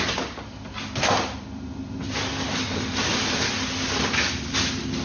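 A few short knocks and clatters of objects being handled, the loudest about a second in, then a steady background noise with a faint low hum.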